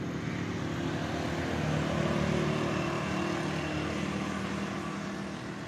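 Car engine and road noise heard from inside the cabin: a steady drone that swells for about three seconds and then eases off.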